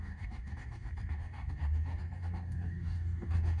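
Colored pencil rubbing back and forth on paper as a small picture is colored in: a faint, rapid scratching. A low steady hum runs underneath, stronger through the middle.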